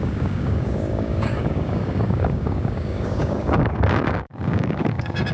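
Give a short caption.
Wind buffeting the microphone over the engine and road noise of a moving vehicle in traffic, with a pitched engine hum that rises and falls at times.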